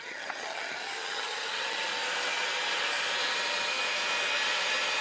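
Electric heat gun switched on: a couple of clicks, then its fan motor spins up with a rising whine that settles into a steady tone over the rush of blowing air, growing slightly louder, as it heats a scooter's CVT driven pulley.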